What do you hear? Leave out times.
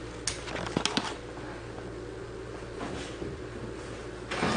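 KYB Mini-Motion electro-hydraulic actuator's electric pump motor running with a steady whine as it strokes the snow-plow tilt ram.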